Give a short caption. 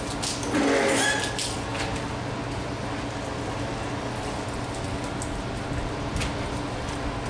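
Microfibre wash mitt wiping soapy car paintwork.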